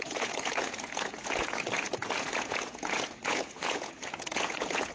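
An audience clapping, many sharp claps running together into applause.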